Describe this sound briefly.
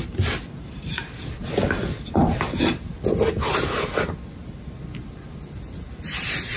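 A rolling pin rolling lavash dough on a floured wooden cutting board: soft, irregular rubbing and scraping strokes, with a few sharp knocks of the pin on the board.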